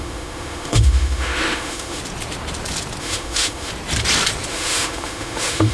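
A freshly shot goose being dressed by hand: one sharp chop about a second in, then several short bursts of rustling and tearing.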